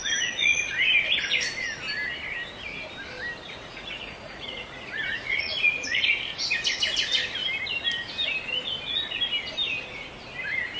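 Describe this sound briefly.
Songbirds singing: a near-continuous run of quick chirps and trills, busier in a few stretches, over a faint background hiss.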